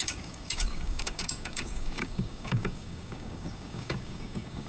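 Irregular metallic clicks and taps of a combination wrench on the oil drain plug of a Champion 2800 inverter generator as the plug is tightened, with one heavier knock about three seconds in.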